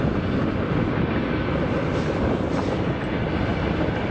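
Wind buffeting the microphone: a steady, loud low rumble with no break.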